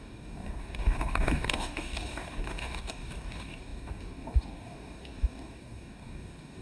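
Kayak fishing handling noise: a couple of seconds of faint rustling and splashy noise with small clicks, then two short dull knocks, like gear bumping the plastic kayak hull.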